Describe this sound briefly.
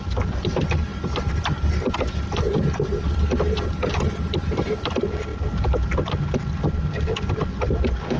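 Scattered light clicks and knocks as kerfed plywood is handled and Irwin one-handed bar clamps are fitted and squeezed tight.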